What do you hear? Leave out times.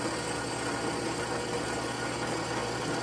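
Drill press running a hole saw into 3/16-inch steel plate: a steady motor hum with the teeth grinding into the steel.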